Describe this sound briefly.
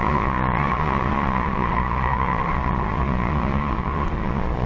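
Turbocharged Mazda Miata (T25 turbo, about 200 wheel horsepower) drifting. The four-cylinder engine revs up and down while the tyres squeal in long stretches, with a couple of short breaks.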